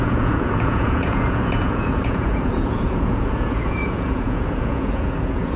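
A cat rapping a brass door knocker on a front door: four sharp metallic knocks about half a second apart, over a steady low background hum.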